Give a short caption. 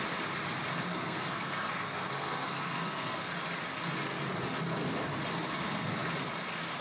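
A steady rumbling, hissing drone of noise with no clear pitch or beat: the ambient soundtrack of a video art installation playing in the gallery room.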